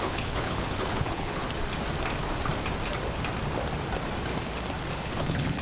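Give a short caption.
Steady rain falling on an umbrella, with many sharp drop ticks over a constant hiss.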